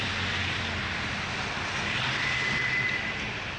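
Steady rush of rain and of car tyres running through floodwater on a flooded street, with car engines running low underneath. A brief high tone sounds about two seconds in.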